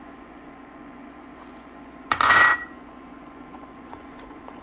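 A small glass bowl is set down on a hard countertop: one short clattering clink with a brief ring, about two and a half seconds in, over a steady low hum. Faint light ticks follow.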